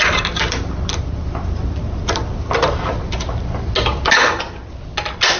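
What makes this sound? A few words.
wood lathe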